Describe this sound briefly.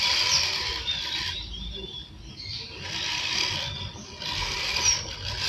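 1/10-scale RC rock crawler's electric motor and gear drivetrain whirring as it crawls over dirt and leaves.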